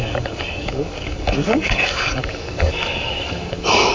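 A person's short breaths and brief wordless vocal sounds over a low rumble on the camera microphone, with a sharp click about halfway through.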